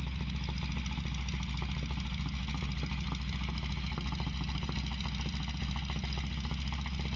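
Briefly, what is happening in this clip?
North American T-6 Texan (Harvard) taxiing close by, its nine-cylinder Pratt & Whitney R-1340 Wasp radial engine running at low power in a loud, steady drone.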